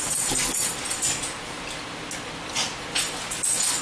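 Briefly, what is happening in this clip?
A dog whimpering now and then, over the clicks and scrapes of forks on plates as people eat.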